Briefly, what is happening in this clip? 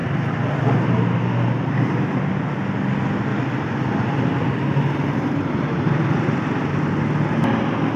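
Steady low rumble of motor-vehicle engines and road traffic, with a couple of faint sharp ticks.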